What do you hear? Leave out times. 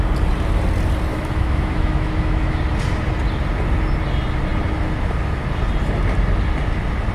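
City street traffic: a steady wash of car and truck engine and tyre noise.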